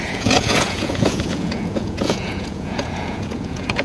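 Small plastic clicks and rustling as fingers press the locking tab and work the wiring connector off a Honda/Acura VSA switch, with a brief louder knock at the start.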